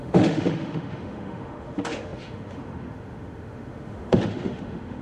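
Three loud explosive bangs, each trailing off in an echo, spaced about a second and a half to two and a half seconds apart; the first and last are the loudest.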